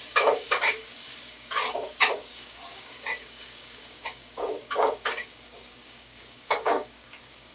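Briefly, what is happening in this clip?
Scattered clinks and knocks of a bowl and utensils.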